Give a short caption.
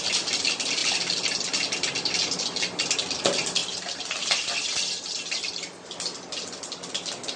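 Fennel seeds, mustard seeds and urad dal sizzling and crackling in hot oil in a steel pot.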